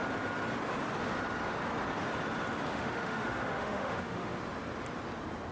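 City street traffic noise: a steady rumble of passing and idling vehicles, easing a little about four seconds in.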